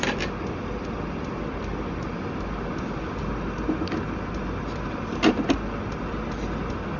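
SO-DIMM RAM modules being handled and pressed into the memory slots of a late-2015 27-inch iMac: a few light clicks and taps, the sharpest a quick pair about five and a half seconds in, over steady background noise.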